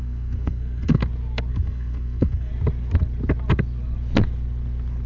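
Irregular sharp clicks, about a dozen in all and bunched in the middle, over a steady low hum.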